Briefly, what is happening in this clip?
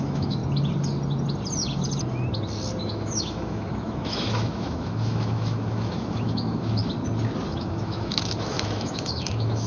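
Wild birds chirping, a scatter of short high sweeping chirps, over a faint low hum. A few brief rustles of the cardboard box and plastic pad bag being handled.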